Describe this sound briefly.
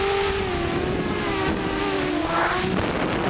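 Hexacopter's six brushless motors (Cobra CM2208-20 2000kv on HQProp 6045 props) whining in flight, the pitch rising and falling with throttle, with wind rushing over the onboard camera.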